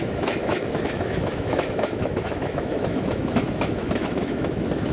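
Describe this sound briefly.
Class 37 diesel locomotive 37109's English Electric V12 engine working hard under power, heard from an open window of a coach behind it, with the carriage wheels clattering over rail joints.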